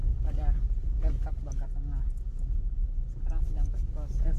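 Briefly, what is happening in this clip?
Car interior noise while driving over a rough, potholed dirt road: a steady low rumble of engine and tyres, with scattered knocks and rattles from the bumps.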